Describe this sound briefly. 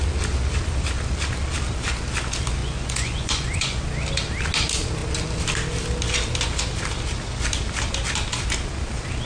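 Scattered small clicks and ticks of a screwdriver turning out screws and knocking on the plastic case of a portable DVD player, with gloved hands handling the parts.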